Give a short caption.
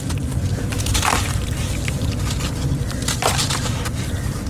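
Soft, damp sand-cement lumps crushed and crumbled by hand over a basin of water.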